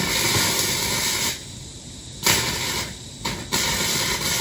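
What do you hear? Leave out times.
Stick-welding arc powered by three car batteries wired in series for 36 volts, crackling and hissing as the rod burns. It comes in separate runs.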